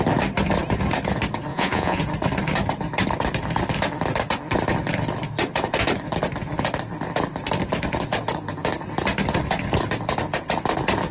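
A tuned car engine held on a two-step launch rev limiter, the exhaust popping and banging rapidly and irregularly, many cracks a second without a break.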